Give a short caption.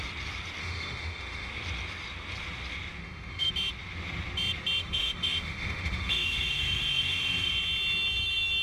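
Motorcycle engine and wind rush growing louder as the bike picks up speed.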